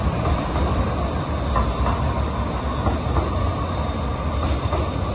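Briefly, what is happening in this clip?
UTA TRAX light rail train passing on street track: a steady rumble of steel wheels on the rails, with a few faint clicks.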